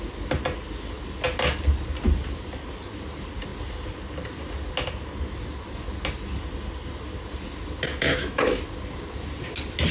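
Light, scattered clicks and taps of a small screwdriver working the screws that hold a laptop battery, and the battery's plastic knocking on the chassis as it is handled, with the sharpest clicks about one and a half seconds in and again between seven and a half and nine and a half seconds in.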